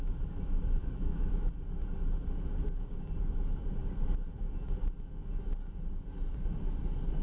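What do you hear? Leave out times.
Iron ore train's gondola cars rolling past, a loud rumble of steel wheels on the rails with uneven surges.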